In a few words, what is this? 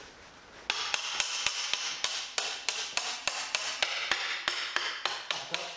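hammer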